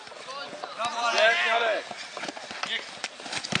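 Shouted encouragement ('Brawo!') from the sideline of an outdoor football pitch, with a sharp thud near the end from a challenge for the ball.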